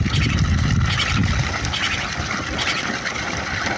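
Thin stream of water pouring from a borewell outlet pipe and splashing on the ground, a faint steady splashing. Low wind or handling rumble on the microphone in about the first second and a half.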